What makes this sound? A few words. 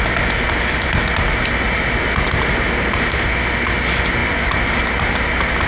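stylus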